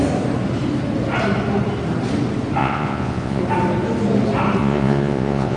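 A dog barking about five times, roughly one bark a second, over a steady low hum and background voices.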